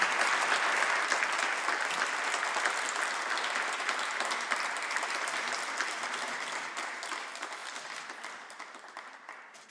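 Audience and stage guests applauding, a dense patter of clapping that dies away over the last couple of seconds.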